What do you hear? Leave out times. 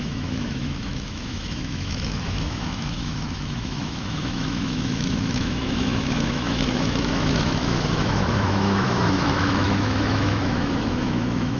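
Walk-behind lawn mower running steadily as it is pushed across the grass, cutting.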